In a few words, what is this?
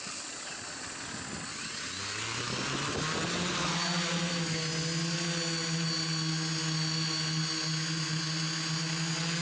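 drone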